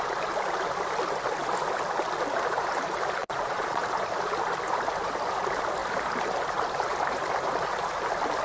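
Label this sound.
river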